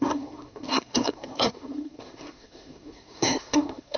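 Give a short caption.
Scattered metallic clicks, clinks and knocks as a steel ER32 collet holder is handled and pushed up into the milling machine's R8 spindle while the drawbar is worked from the top of the head.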